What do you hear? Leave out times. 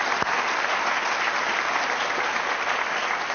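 Audience applauding.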